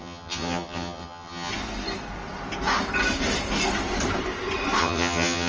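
Electric street tram running on the rails, its wheels clicking over the track joints, with a steady low rumble and a thin whine that comes in about two and a half seconds in.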